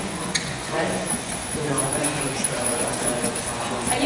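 Hoofbeats of a Tennessee Walking Horse cantering on soft arena footing, with people talking indistinctly over them.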